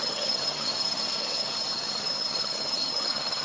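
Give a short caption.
Erickson S-64 Air-Crane heavy-lift helicopter running on the ground, its turbine engines giving a steady high-pitched whine over the loud rush of the turning main rotor.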